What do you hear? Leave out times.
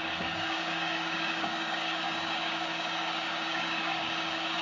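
Table saw built into a wooden bench, its circular blade running and ripping a sheet of board.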